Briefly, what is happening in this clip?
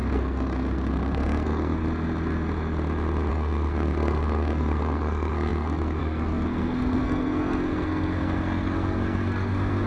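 BMS Prestige 150cc scooter's single-cylinder GY6 four-stroke engine heard through its dash camera: running steadily and fairly quietly while the scooter stands at a stop.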